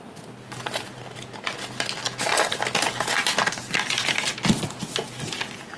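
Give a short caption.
Chart paper crinkling and crackling irregularly in the hands as it is folded and creased.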